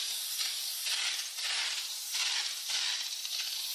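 Steam cleaner jetting steam through a narrow grout nozzle onto floor tile grout: a loud, continuous hiss that swells and eases in quick waves.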